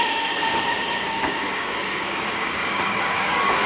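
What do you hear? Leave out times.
CSR electric multiple-unit train rolling slowly past at close range, with a steady high whine over the rolling noise and a few short clicks of the wheels over rail joints.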